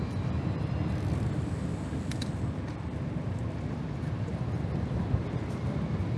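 Steady low rumble of outdoor street ambience, with one short, high metallic clink about two and a half seconds in.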